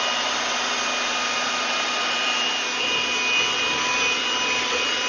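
Electric hand mixer running steadily at one speed with a constant whine, its beaters whipping egg whites in a plastic bowl as sugar is added to make meringue.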